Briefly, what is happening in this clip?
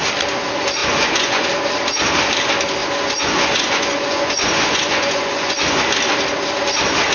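IBIS Smart Binder booklet-making line fed by an Océ 6250 printer, running.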